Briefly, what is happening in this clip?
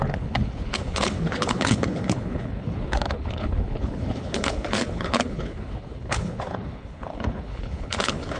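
Fireworks display: a rapid, irregular run of bangs and crackles from shells and fountains bursting, over a constant low rumble.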